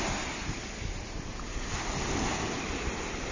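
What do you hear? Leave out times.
Sea surf washing up a shallow sandy shore.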